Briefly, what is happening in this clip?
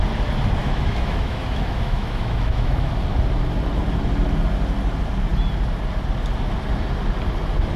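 Car driving slowly: a steady low rumble of engine and tyres.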